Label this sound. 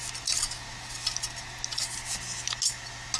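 desoldering gun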